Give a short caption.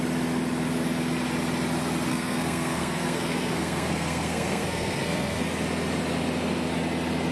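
Mooney single-engine piston airplane's engine and propeller droning steadily in cruise, heard inside the cabin.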